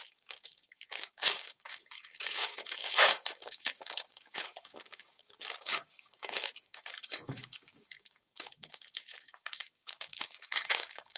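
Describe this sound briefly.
Plastic foil wrapper of a 2019 Diamond Kings baseball card pack crinkling and tearing as it is handled and pulled open, in irregular bursts of crackling.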